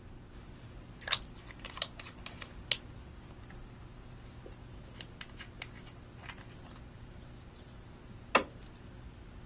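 Sharp clicks and taps of small plastic makeup containers being handled over a glass bowl: a few at the start, some fainter ones in the middle, and a single louder click near the end, in an otherwise quiet room.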